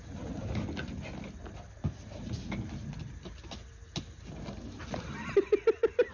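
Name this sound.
animal call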